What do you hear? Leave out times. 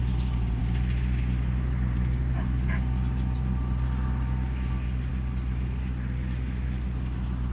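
New Holland tractor's diesel engine running steadily under load, pulling a reversible plough through the soil.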